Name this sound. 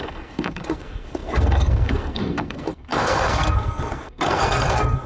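snowmobile engine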